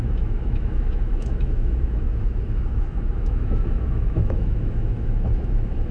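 Steady low rumble of road and engine noise heard inside a car's cabin at highway speed.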